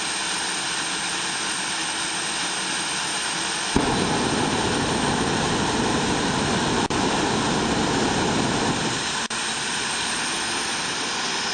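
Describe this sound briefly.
Jet funny car's turbine engine running with a steady high whine.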